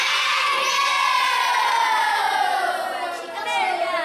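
A crowd of schoolchildren shouting together. One long drawn-out shout starts suddenly and slowly falls in pitch, and a second shorter shout rises up near the end.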